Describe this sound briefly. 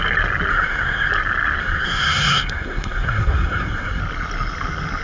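Underwater sound of a scuba diver breathing through a regulator.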